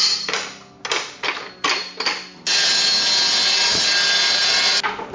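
Metal clanks and knocks as a steel tube is handled and clamped in a metal-cutting chop saw's vise. About two and a half seconds in, the Evolution chop saw cuts through the steel tube with a steady, loud cutting noise that lasts a little over two seconds and stops abruptly.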